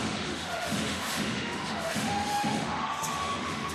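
A basketball bouncing on a hardwood court, with repeated dribble thuds over the steady noise of an arena crowd.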